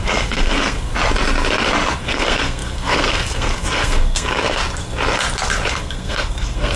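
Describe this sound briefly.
Takis Blue Heat rolled tortilla chips being bitten and chewed close to the microphone.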